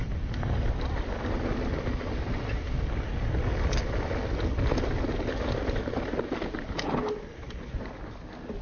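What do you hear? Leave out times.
Wind rushing over the microphone while a Santa Cruz Nomad V6 full-suspension mountain bike rolls fast down a dirt trail, its tyres on dirt and gravel, with scattered sharp knocks and rattles from the bike over bumps.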